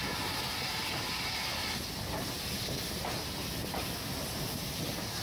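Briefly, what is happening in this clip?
Steam-hauled heritage train heard from inside a carriage as it gets under way.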